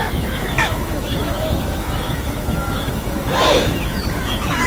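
A flock of gulls calling: faint, scattered harsh cries, with a louder cry about three and a half seconds in and another near five seconds.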